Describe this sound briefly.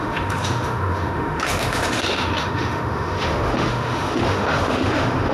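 Biting and chewing a crispy piece of KFC fried chicken.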